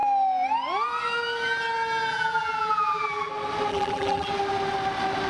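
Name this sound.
fire engine siren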